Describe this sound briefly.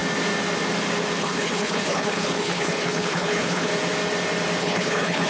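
Claas Lexion 8800 Terra Trac combine harvester running under load while harvesting barley: a steady mechanical drone of engine and threshing machinery, with a few constant whining tones.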